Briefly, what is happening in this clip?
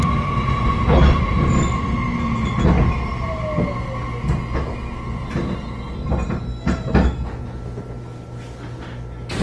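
Interior running sound of an 813 series electric multiple unit slowing down: rumble and motor whine that slide downward in pitch and fade.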